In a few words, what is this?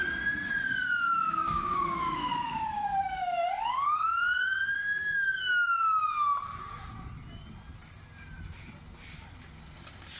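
siren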